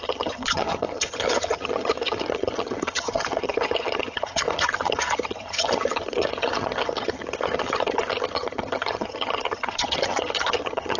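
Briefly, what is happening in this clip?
Close-miked ASMR eating sounds: wet chewing and mouth smacks of whole boiled eggs dipped in a spicy red sauce.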